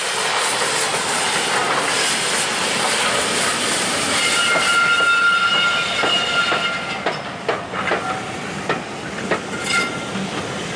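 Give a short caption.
Steam locomotive and its train of coaches passing close, with steam hissing and wheels clacking over the rail joints, growing louder as it comes near.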